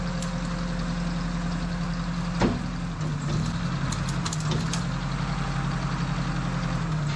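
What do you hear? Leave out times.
Two-wheel-drive tractor engine running steadily at a low, even pitch, with a few sharp knocks.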